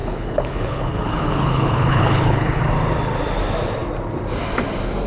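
Steady engine noise with a low hum, a deeper tone swelling for a couple of seconds around the middle.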